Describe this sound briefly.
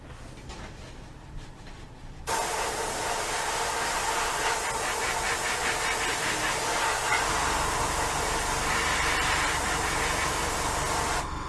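Hairspray being sprayed onto a plastic scale model, a long steady hiss broken by a few short pauses, laying a layer for hairspray paint chipping.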